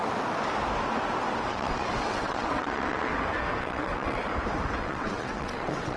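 Loud, steady road-traffic noise from cars driving past over the rail crossing, a rushing hiss with no distinct tones.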